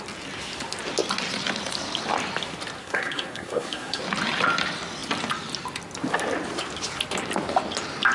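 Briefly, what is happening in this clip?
Water dripping: scattered single drops plinking at irregular intervals, each at a slightly different pitch.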